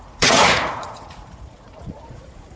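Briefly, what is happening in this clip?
Three gunshots during a wild boar hunt.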